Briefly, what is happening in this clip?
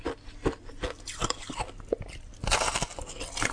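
Thin sheet of ice being bitten and chewed: a dense, continuous crackling crunch of ice breaking between the teeth, with a few louder crunches from bigger bites.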